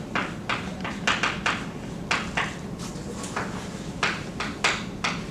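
Chalk tapping and scratching on a blackboard during writing: quick, irregular sharp taps and short scrapes, a few a second.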